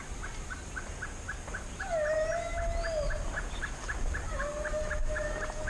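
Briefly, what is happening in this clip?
Hunting dog baying in the distance.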